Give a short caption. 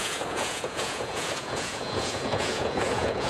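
A steam-hauled train of vintage passenger coaches passing close by.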